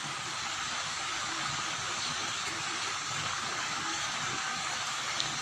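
Chicken caldereta sizzling and simmering in a pan, a steady hiss of cooking sauce.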